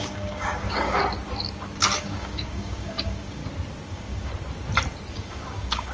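A person slurping in a forkful of fried instant noodles and chewing, with a few sharp wet mouth clicks and smacks.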